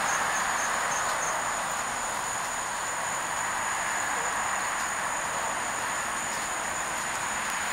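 Steady faint hiss with a thin high-pitched whine running through it, and no distinct sound events: background noise under the end card.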